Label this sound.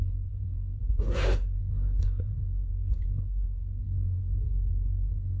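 person eating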